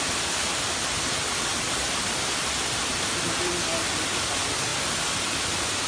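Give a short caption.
A small waterfall pouring into a rock pool: a steady, even rush of falling water.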